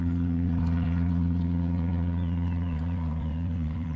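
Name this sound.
engine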